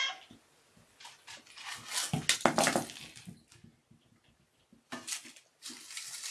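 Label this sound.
cat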